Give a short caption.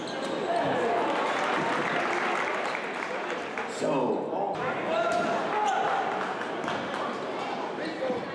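Live gym sound of a basketball game: a basketball bouncing on the hardwood court with short sharp knocks, over steady voices and crowd chatter echoing in a large hall.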